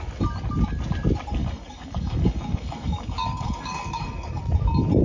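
Goats and sheep moving about in a pen, with a livestock bell clinking from about three seconds in.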